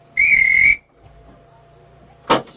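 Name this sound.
buzzer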